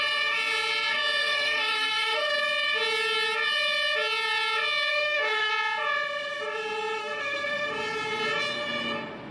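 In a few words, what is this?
siren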